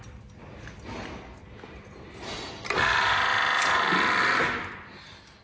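Grinding wheel of a band saw blade welder working a steel blade in two bursts of about two seconds each: a steady whine with a rasp, the first fading out over about a second, the second starting suddenly near the end.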